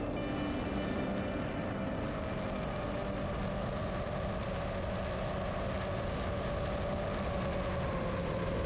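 FPV drone's motors and propellers whirring in flight, mixed with wind rush, as heard from the drone itself; several steady tones drift slowly in pitch.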